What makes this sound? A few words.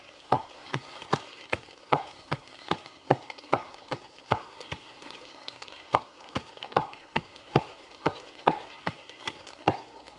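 chopping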